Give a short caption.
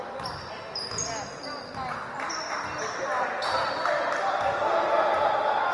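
Basketball game sounds echoing in a large gymnasium: a ball bouncing on the hardwood court, short high sneaker squeaks, and indistinct shouting and chatter from players and spectators.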